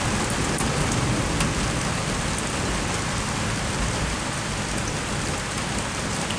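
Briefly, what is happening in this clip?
Steady rain falling on roofs and surfaces.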